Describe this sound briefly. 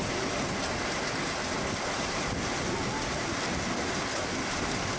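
Excursion train rolling along jointed sectional rail, heard from aboard: a steady running rumble with the clickety-clack of the wheels over the rail joints.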